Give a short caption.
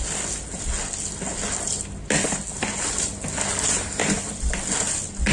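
Hands squeezing and kneading a raw meatball mixture of minced meat, eggs and breadcrumbs in a bowl: soft, irregular squelching, with a few louder squishes.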